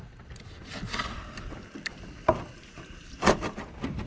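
Knife work on raw sea cucumbers: scattered short knocks and scrapes, the sharpest about two and a half and three and a half seconds in, over a low steady rumble.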